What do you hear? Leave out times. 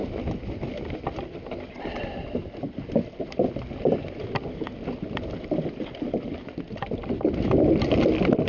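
Mountain bike riding over wooden plank boardwalks and rocky trail: tyres rumbling with many sharp knocks and the bike rattling over bumps.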